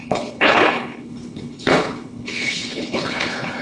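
Tarot cards being picked up and gathered off a cloth-covered table: a few light taps and short slides of cards, then a soft rustle of the cards being handled near the end.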